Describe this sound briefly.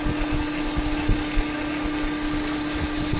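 Sandpaper, about 220 grit, held against a wooden handle spinning on a wood lathe: a steady hiss that eases and swells a little as the pressure changes, over a steady low hum.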